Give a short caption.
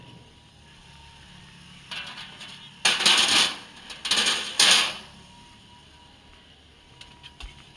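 Ice being shovelled into an aluminium fish hold on a boat.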